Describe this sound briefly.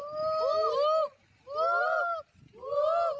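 Several children imitating monkeys, calling out together in overlapping, arching cries, in four loud bursts with short gaps between.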